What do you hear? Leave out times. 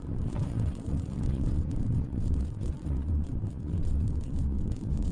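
Car being driven, heard from inside the cabin: a loud, continuous low rumble of engine and road noise that rises and falls slightly.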